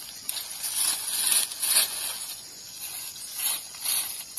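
Dry fallen leaves rustling and crackling in irregular bursts as they are scooped up and gathered by hand.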